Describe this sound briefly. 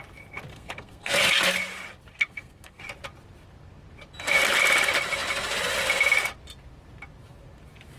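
DeWalt cordless impact tool hammering on torque converter bolts as they are loosened for removal.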